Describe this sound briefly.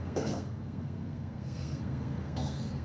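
Inside a pickup truck's cab while driving: a steady low drone of engine and road noise.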